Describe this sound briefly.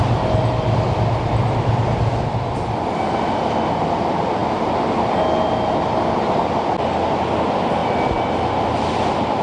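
Train running with a loud, steady rumble.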